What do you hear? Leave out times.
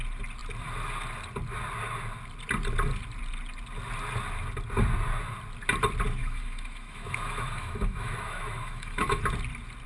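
Single racing scull being rowed at a steady-state pace of about 17-18 strokes a minute.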